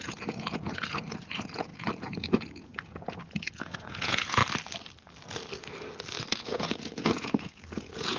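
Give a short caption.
Close-miked crunching and chewing of a fried chicken drumstick coated in spicy cheese seasoning powder.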